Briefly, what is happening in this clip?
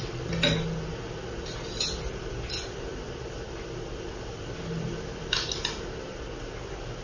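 Close-miked eating of jjajangmyeon: metal chopsticks and a spoon clinking sharply against a ceramic bowl several times, spread through, with softer chewing and slurping of noodles between the clinks.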